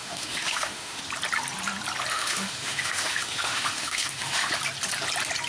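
Raw chicken wings being washed by hand in a metal basin of water: irregular splashing and trickling as the hands rub and turn the wings.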